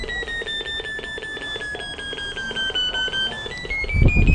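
Handheld terrier locator receiver beeping rapidly, about five beeps a second, the pitch sliding slowly lower and then rising again near the end. The pitch tracks distance to the dog's collar transmitter: lower as the receiver moves away, higher as it comes closer. A burst of low rumbling noise comes in near the end.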